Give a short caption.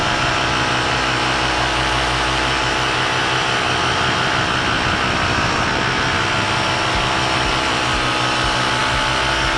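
Air Conception paramotor engine and propeller running at a steady cruise throttle in flight, with wind noise on the microphone.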